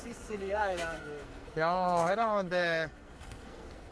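A person's voice making drawn-out, wavering vocal sounds over low street noise: a short one about half a second in, then a longer one about two seconds in.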